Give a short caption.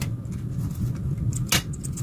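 Opened metal tin of Spam being shaken and knocked to free the meat stuck inside.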